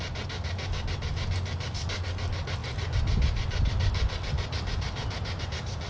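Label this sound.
radio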